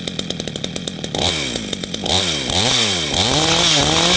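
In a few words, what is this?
chainsaw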